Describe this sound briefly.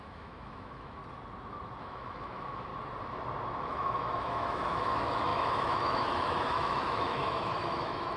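A vehicle passing close by.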